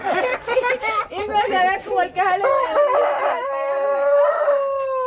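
A rooster crowing once in the second half, ending on a long held note that sags slightly and cuts off shortly before the end; laughter and excited voices fill the first half.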